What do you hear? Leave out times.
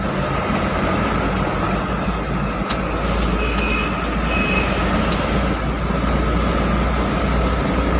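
Steady engine and road noise of a vehicle being driven, with a constant whine running through it.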